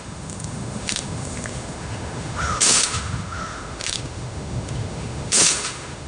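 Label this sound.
BB gun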